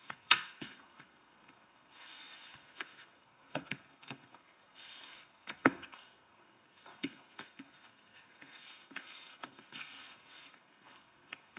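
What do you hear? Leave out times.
Fondant smoother rubbed in repeated strokes over fondant covering a foam ball, a series of soft swishing passes. A few sharp knocks come between them.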